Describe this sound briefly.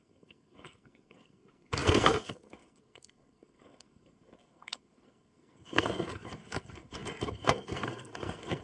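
Household objects handled and set down in several separate bursts of clatter and rustle: a plastic mesh basket, a glass bottle and a food container knocking and scraping together.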